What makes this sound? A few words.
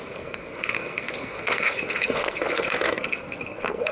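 hockey stick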